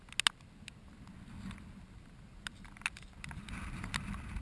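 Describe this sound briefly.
Low rumble of wind on the microphone, with irregular sharp clicks and ticks from handling a bent surf rod and reel while fighting a hooked striped bass.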